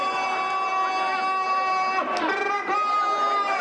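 Race announcer's voice drawn out into two long held calls, the second a little higher, as the horses break from the starting gate, over crowd noise.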